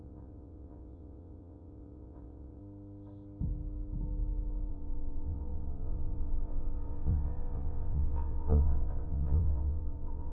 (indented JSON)
{
  "title": "Utena, Lithuania, lamp pole vibrations",
  "date": "2021-11-05 17:30:00",
  "description": "Geophone on tall lamp pole.",
  "latitude": "55.52",
  "longitude": "25.61",
  "altitude": "111",
  "timezone": "Europe/Vilnius"
}